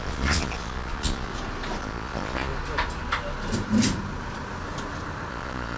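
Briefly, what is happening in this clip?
Scattered knocks, clicks and footfalls of someone moving about inside a curtain-sided truck trailer beside a strapped-down car, over a steady low hum.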